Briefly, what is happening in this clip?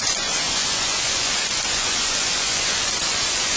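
A few faint computer mouse-button clicks, several in quick pairs like double-clicks, over a steady low hiss.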